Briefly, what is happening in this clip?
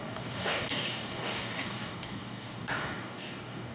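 Plastic water bottles being handled.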